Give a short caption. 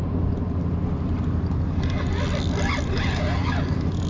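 Mercury four-stroke outboard motor running steadily close by, an even low hum.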